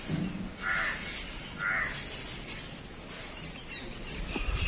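A bird calling twice outdoors, two short calls about a second apart, over a faint steady background; a low thump near the end.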